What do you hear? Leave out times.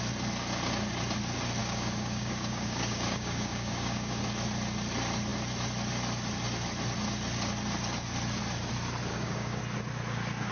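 A vehicle's engine running at a steady pitch while riding along the road, under steady road and wind noise.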